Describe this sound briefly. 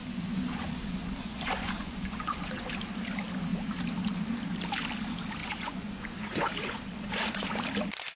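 Hooked mirror carp splashing and thrashing at the surface as it is drawn over a landing net, with water sloshing in short irregular splashes over a steady low hum.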